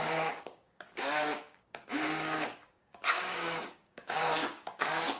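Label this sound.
immersion blender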